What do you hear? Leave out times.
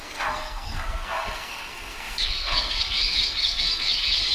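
Birds calling: a few short calls.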